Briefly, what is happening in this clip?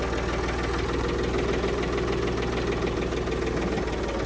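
Old Ford tractor engine idling steadily.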